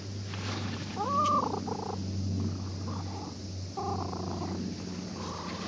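A ginger-and-white cat purring steadily in a low, even rumble while being stroked, a sign that it is content with the petting. A short call that rises and then falls in pitch comes through about one and a half seconds in.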